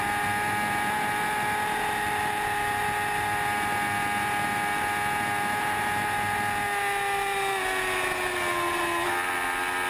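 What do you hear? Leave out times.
Sportbike engine running hard at high revs with wind rush, holding a steady high pitch.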